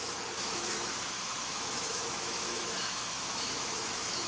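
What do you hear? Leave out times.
Vertical milling machine running.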